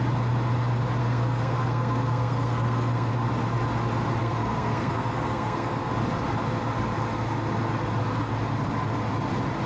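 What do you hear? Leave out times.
Steady engine drone and tyre-on-road noise heard from inside a car driving at highway speed.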